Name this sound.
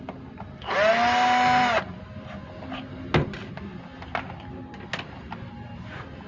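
cordless screwdriver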